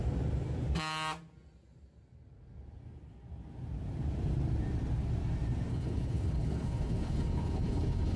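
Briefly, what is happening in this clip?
Diesel engines of large sleeper coach buses rumbling as they pull past at close range through motorbike traffic.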